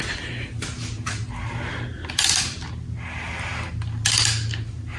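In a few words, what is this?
clicking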